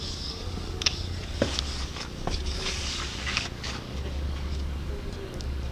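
Handling noise from a handheld camera carried through a shop: a steady low rumble with scattered light clicks and short rustles.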